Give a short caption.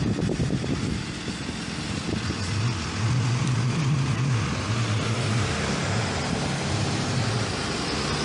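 Road traffic passing close by.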